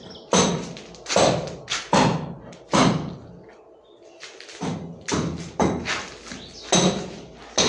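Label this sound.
hammer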